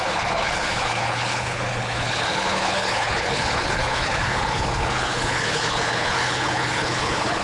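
Tracked armoured vehicle engines running, a steady low drone with no sharp knocks or bangs.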